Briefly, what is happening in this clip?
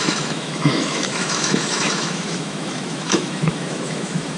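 Metal safety carabiners sliding along a steel cable overhead in several short rasps, with a few sharp clicks and knocks as the hanging wooden planks and hardware shift underfoot.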